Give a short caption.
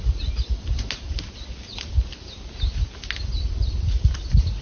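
Squirrel gnawing a nut held in its paws: faint, irregular crisp clicks and cracks of teeth on shell.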